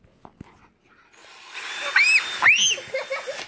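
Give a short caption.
Hand-held cordless drill run briefly.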